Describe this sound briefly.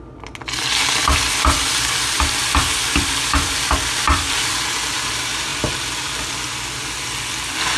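Water-soaked cordyceps militaris mushrooms frying in hot coconut oil in a nonstick pan.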